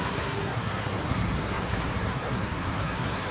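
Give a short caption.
Steady rush of water pouring through a dam's open spillway gates, running high after heavy rainfall.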